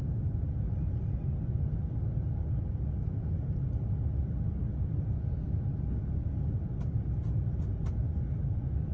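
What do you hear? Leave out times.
Airbus A350-1000 cabin noise on the descent into land: a steady low rumble of the Rolls-Royce Trent XWB-97 engines and airflow, heard from a window seat behind the wing, with a faint steady hum above it.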